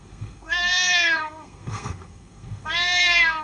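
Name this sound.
cat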